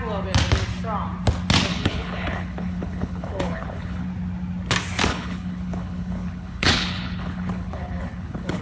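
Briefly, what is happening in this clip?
Volleyballs being tossed, set and bouncing on a gym floor.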